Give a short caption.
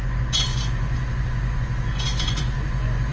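Bucket truck's engine running steadily at idle.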